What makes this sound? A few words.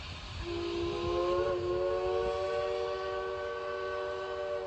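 steam whistle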